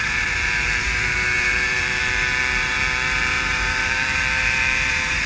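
Tuned two-stroke motorcycle engine screaming at high revs through a performance exhaust, the pitch held steady and easing slightly near the end.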